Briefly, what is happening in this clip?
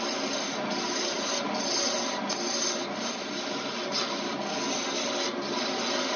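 Turning chisel cutting into a spinning wooden vase blank on a BURT wood lathe: a continuous rough scraping and shaving noise, broken by frequent short scratchy ticks.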